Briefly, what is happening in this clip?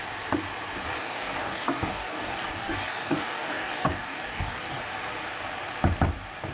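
Kitchen cooking sounds.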